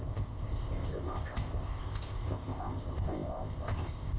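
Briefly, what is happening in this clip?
Steady low drone of a Cummins L9 inline-six diesel bus engine idling, heard inside the cabin of an Alexander Dennis Enviro500 MMC double-decker waiting at a stop, with scattered clicks and rattles.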